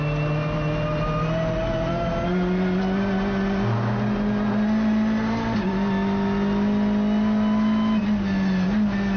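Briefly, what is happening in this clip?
Hyundai i30 N TCR race car's turbocharged 2.0-litre four-cylinder engine running hard, heard from inside the cockpit. Its note climbs steadily and jumps in pitch several times as gears change.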